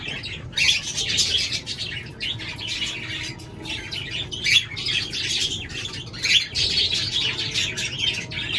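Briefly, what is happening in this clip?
Caged pet birds chirping and squawking in a continuous, busy chatter, with short pauses here and there.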